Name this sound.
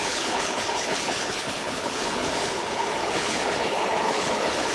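freight train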